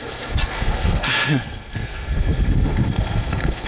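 A dog barking briefly about a second in, over a steady low rumble.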